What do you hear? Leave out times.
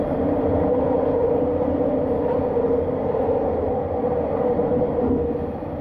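Vancouver SkyTrain car running along its guideway, heard from inside the car: a steady whine from its linear induction motors over the wheel and car rumble.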